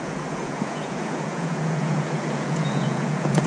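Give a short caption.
Steady rush of creek water running over rocks.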